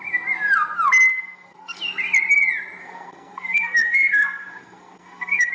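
Golden oriole singing: four short, fluty whistled phrases of gliding notes, one every second and a half or so, with a few short high clicks among them.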